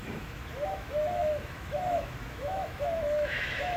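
A dove cooing: a run of soft, low coos, about one every half second to a second.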